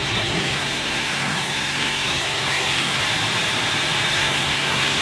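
Steam locomotive standing at the platform letting off steam: a steady hiss that grows a little louder about three seconds in.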